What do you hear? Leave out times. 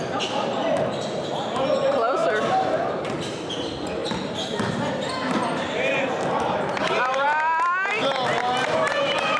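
Basketball bouncing on a hardwood gym floor during play, amid spectators' talk and shouts that echo around a large hall.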